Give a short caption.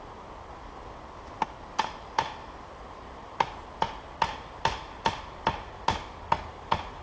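Fixed-blade knife chopping into the top of a wooden stake.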